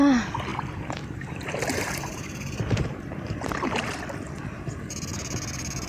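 Legs wading through shallow marsh water, with soft sloshing and splashing. A short voiced sound from a person about a quarter of a second in is the loudest moment.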